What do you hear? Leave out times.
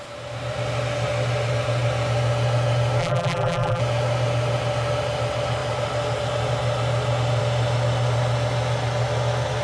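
A motor-driven fan running with a steady whir, a low hum and one steady mid-pitched tone.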